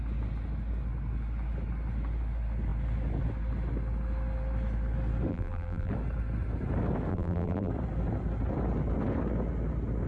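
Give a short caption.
Heavy diesel earthmoving machinery running steadily.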